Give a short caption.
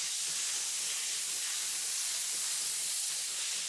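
Steam locomotive sounds two short whistle blasts.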